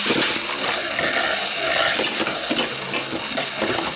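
Metal Beyblade spinning tops launched into a plastic stadium, scraping over the plastic and clattering against each other and the walls, with many small clicks over a steady gritty hiss. The clatter begins about a third of a second in, where a steady hum stops.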